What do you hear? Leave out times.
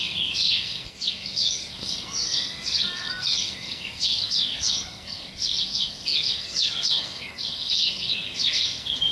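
Morning chorus of many small birds: dense, continuous high chirping and twittering, with a few lower sliding whistled notes now and then.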